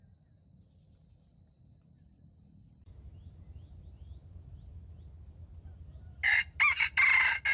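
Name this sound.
rooster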